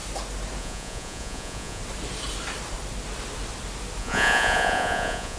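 Steady low room hum, with one audible breath out lasting about a second, a little past the middle.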